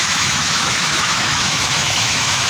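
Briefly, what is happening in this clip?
Heavy thunderstorm rain pouring down steadily, with runoff cascading and splashing down brick steps.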